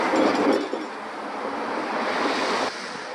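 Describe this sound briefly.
Heavy lorries passing on a main road.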